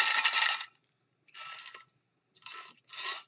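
Ice cubes rattling and clinking inside a stainless steel tumbler of iced coffee as it is shaken: one loud rattle about a second long, then four shorter, quieter rattles.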